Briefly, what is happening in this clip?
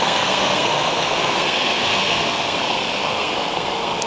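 Ocean surf breaking on the rocks at the foot of a high sea cliff, heard from the clifftop as a steady rushing noise.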